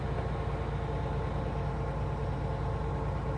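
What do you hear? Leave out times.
Heavy diesel engines running. First comes the steady hum of a Tadano TR-500M rough-terrain crane's engine.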